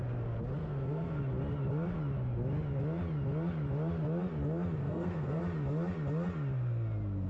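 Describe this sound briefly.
Yamaha Phaser II snowmobile's two-stroke twin running under throttle while riding.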